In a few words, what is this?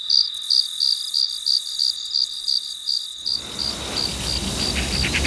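insect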